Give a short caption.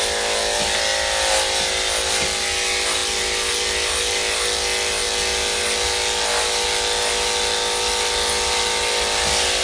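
Corded electric dog-grooming clippers fitted with a #7 blade, running at a steady hum while they shave through a dog's coat.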